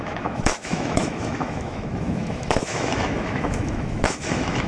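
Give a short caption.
A 12-shot aerial firework cake firing its shells one after another into the sky.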